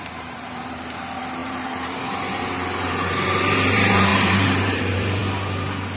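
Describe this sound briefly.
A motor vehicle passing on the adjacent road.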